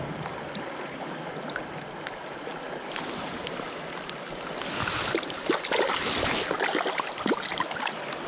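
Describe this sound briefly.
Small creek running steadily.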